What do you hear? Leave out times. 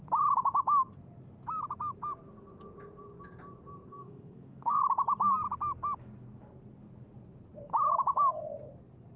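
Zebra dove (perkutut) cooing: eight short phrases of quick stuttering coos, some loud and some softer.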